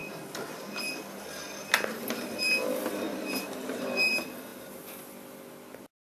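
Model steam locomotive running over the track, a low rumble with irregular clicks and ticks as its wheels cross rail joints and pointwork, loudest around two and a half to four seconds in. The sound cuts off abruptly about five and a half seconds in.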